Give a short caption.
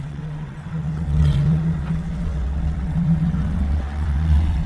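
Suzuki Samurai's engine revving up and easing off in low gear as it crawls through muddy ruts.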